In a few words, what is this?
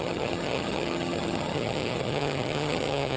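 race car engine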